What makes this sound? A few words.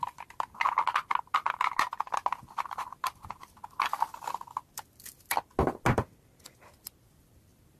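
tape dispenser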